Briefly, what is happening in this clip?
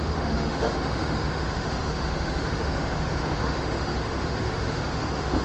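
Automated side-loader garbage truck running, its hydraulic arm dumping a cart and lowering it back down, with a few sharp clunks.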